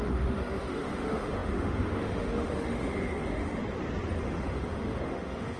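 Wind blowing across the microphone, a steady rushing rumble that swells and dips, over a low hum of distant city traffic.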